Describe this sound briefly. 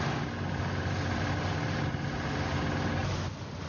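Wind buffeting the microphone over the rush of river water, with the low steady drone of passenger launch engines beneath.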